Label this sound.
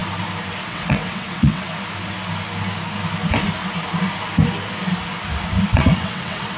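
computer mouse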